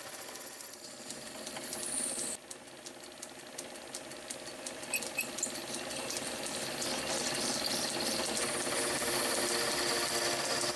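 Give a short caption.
Small metal lathe running while a twist drill in the tailstock chuck drills through a spinning brass piston blank.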